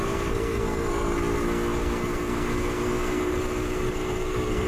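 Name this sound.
motorcycle engine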